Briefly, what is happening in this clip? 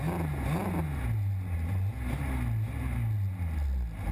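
Suzuki RG500 square-four two-stroke engine idling.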